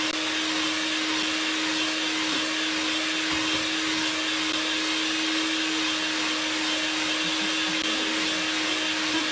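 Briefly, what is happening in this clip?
Electric hand mixer running at a steady speed, its beaters whipping heavy cream and melted chocolate into chocolate mousse in a glass bowl, with an even motor hum.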